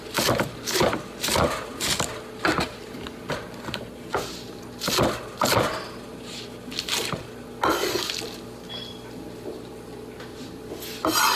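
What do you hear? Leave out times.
Chef's knife chopping fresh spinach on a wooden cutting board.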